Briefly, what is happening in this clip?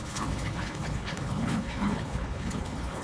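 Eight-week-old whippet puppies play-fighting.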